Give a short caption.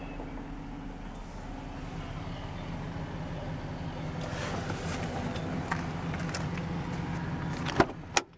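A 2012 GMC Sierra 1500 pickup idling with a steady low hum.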